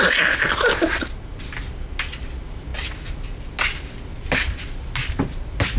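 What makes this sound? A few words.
voice, footsteps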